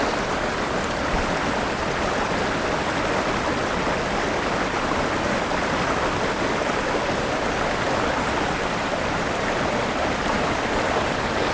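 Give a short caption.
Fast-flowing stream water running steadily through rapids.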